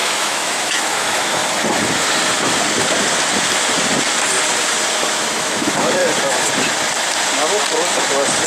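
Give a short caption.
Steady outdoor hiss with scattered sharp clicks.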